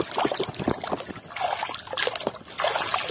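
Muddy water sloshing and splashing in a basin as a toy figure is swished and dunked through it, in a run of uneven splashes with trickling.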